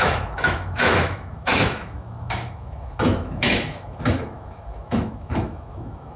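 Socket ratchet wrench being worked back and forth on a bolt of a Ford 7610 tractor, a short burst of ratchet clicks with each return swing, about two a second at an uneven pace, loosening the fasteners on parts being removed.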